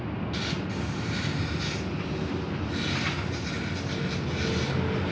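Steady mechanical running with a rushing hiss, as air or cleaning fluid is forced from a hose nozzle into a clogged catalytic converter's inlet. The hiss surges briefly about half a second in and again about two and a half seconds in.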